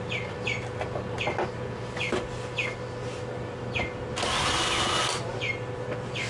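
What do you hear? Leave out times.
Cordless drill spinning out screws from a TV's plastic stand bracket in three short runs, the last the longest, with clicks and knocks of the parts being handled in between. A bird chirps over and over in the background.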